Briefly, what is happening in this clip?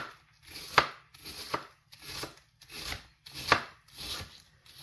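Santoku knife dicing an onion on a cutting board.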